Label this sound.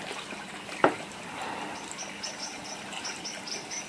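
animal chirping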